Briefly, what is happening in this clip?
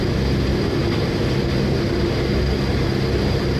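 Gornergratbahn metre-gauge rack-railway train running, heard on board: a steady drone and hum from the motors and running gear.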